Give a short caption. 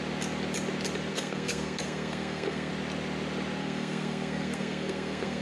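Steady mechanical hum of shop machinery.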